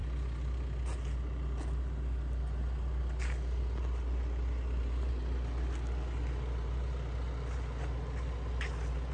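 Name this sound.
excavator engine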